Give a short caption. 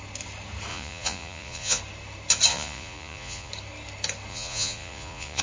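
Metal slotted spatula scraping and clinking against a non-stick cooking pot as biryani rice is turned and mixed.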